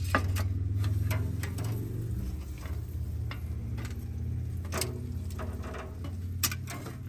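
Metal tongs clicking and scraping against a smoker's steel grates and a metal sheet pan as thick steaks are lifted off after the low-temperature smoking stage of a reverse sear. The meat sizzles faintly on the grate, with a steady low rumble underneath.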